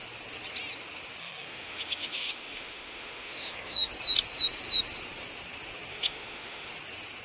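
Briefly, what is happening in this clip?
Small birds calling.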